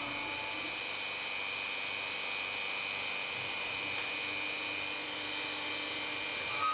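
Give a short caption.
BF20 milling machine under CNC control cutting aluminium with an end mill, its spindle driven by a 1 hp three-phase motor on a variable-frequency drive through a toothed belt. A steady machine whine.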